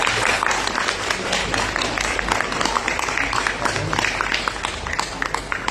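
Audience applauding, many hands clapping unevenly and thinning out toward the end.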